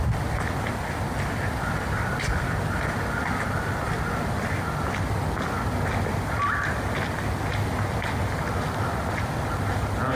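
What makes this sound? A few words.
ambience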